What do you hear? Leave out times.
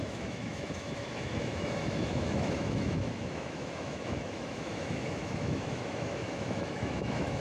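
Freight train of tank wagons rolling past, the wheels clattering over the rail joints in a steady, continuous rumble.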